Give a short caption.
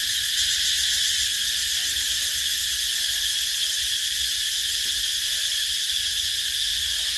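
Cicadas singing in a steady, unbroken chorus, a dense high-pitched buzz.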